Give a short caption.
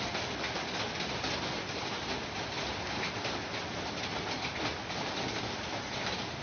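Hail falling hard: a dense, steady rattle of hailstones striking the lawn and nearby hard surfaces.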